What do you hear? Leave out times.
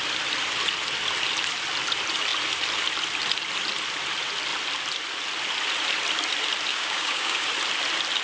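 Steady rushing of running water, with faint scattered ticks.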